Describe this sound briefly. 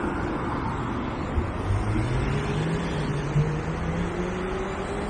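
Street traffic: a road vehicle's engine rising steadily in pitch as it pulls away, over a constant hum of city noise.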